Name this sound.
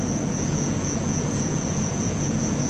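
cricket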